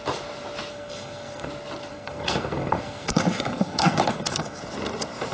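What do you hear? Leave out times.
Sheets of A4 office paper being handled and set down, with soft rustles and taps over a faint steady hum.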